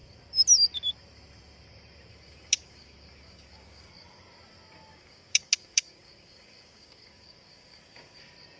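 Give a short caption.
Brown-chested jungle flycatcher calling.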